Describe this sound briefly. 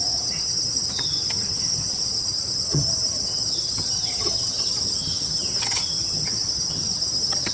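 Forest insects keep up a steady high-pitched drone.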